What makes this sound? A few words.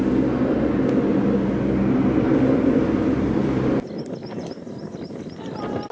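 cable car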